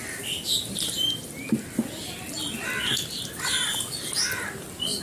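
Fingers squishing and mixing rice with dal on a plate, with two sharp clicks about two seconds in. A bird calls several times in the background during the second half.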